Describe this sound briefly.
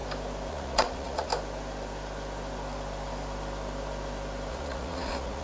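Steady hum and hiss, with scattered short clicks and knocks of plastic over-ear headphones being handled on a desk.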